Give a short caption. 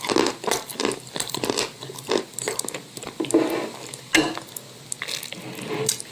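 Bites and chewing of pieces of edible chalk dipped in wet paste.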